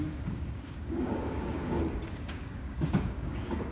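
A large wooden staircase being shifted and lifted by hand over plywood and mats on the floor: a low rumble of handling, with a couple of light knocks in the second half.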